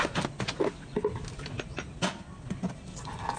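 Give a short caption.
A husked coconut being cracked open.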